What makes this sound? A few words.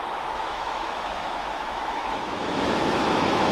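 river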